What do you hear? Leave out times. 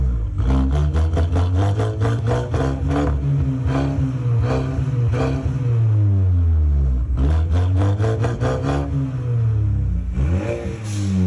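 Turbocharged four-cylinder engine of a Mercedes A200 revved repeatedly through an exhaust with the stock rear silencer removed and split to twin outlets. The pitch climbs and falls with each blip, with runs of sharp crackles.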